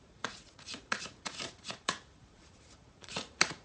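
A tarot deck being shuffled by hand: a run of short, irregular card snaps and rustles, the sharpest near the end.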